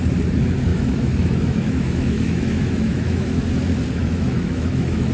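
A steady, loud, low engine drone with an even hiss above it, holding constant without change.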